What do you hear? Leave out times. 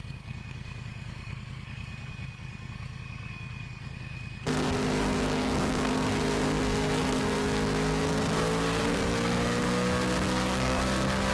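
2009 Yamaha R1 crossplane inline-four through a carbon slip-on muffler, recorded right beside the exhaust and very loud.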